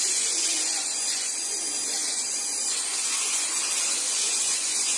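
Small handheld high-speed rotary tool (pen grinder) running with a steady high-pitched whine and hiss while grinding a small SS304 stainless steel RV brake plug fitting.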